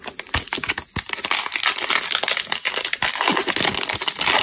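Foil booster pack wrapper (Magic: The Gathering Double Masters 2022 draft booster) crinkling and crackling as it is torn open by hand, a few light clicks at first, then dense crinkling from about one and a half seconds in.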